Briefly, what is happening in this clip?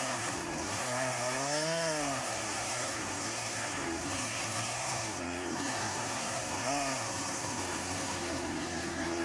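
Gasoline chainsaw cutting into a large tree trunk at high revs.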